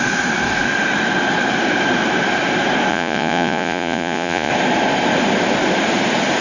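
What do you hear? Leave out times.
Fukuoka City Subway Nanakuma Line linear-motor train pulling out of an underground station, its running rumble building steadily as it accelerates along the platform.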